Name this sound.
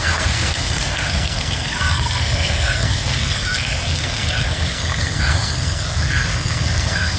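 rooster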